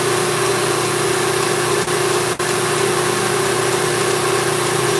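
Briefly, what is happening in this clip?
KitchenAid stand mixer running with its whisk beating egg whites for Italian meringue while the sugar syrup heats.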